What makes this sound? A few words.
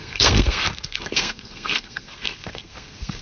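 eating watermelon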